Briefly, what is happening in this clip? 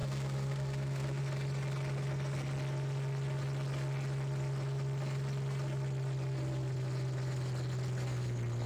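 Small boat's engine running loud and close while under way.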